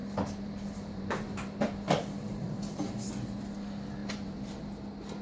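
Children's roller skates rolling on a concrete garage floor, with a handful of sharp clacks as the skates knock down and bump, over a steady low hum.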